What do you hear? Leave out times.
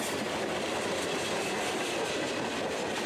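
Freight cars of a CSX mixed freight train rolling past: steel wheels on the rails give a loud, steady rumble and clatter.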